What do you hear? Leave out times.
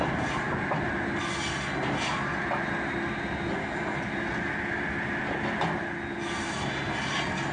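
Tractor-driven AMR Solomat Auto automatic firewood circular saw running with a steady mechanical drone.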